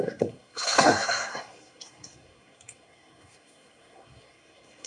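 Speedcubes being uncovered and picked up for inspection: a few quick plastic knocks, then a louder scraping rustle about half a second in, followed by a few faint clicks.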